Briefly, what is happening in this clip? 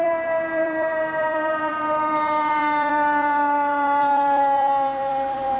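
Fire engine's mechanical siren winding down, its pitch falling slowly and steadily after a brief wind-up.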